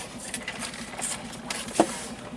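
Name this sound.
packaging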